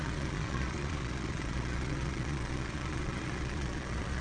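A motor vehicle's engine idling, a steady low rumble.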